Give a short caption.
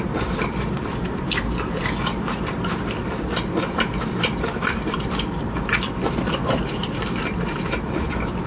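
A person chewing and biting food close to the microphone, with wet mouth sounds and many small sharp clicks scattered throughout, over a faint steady room hum.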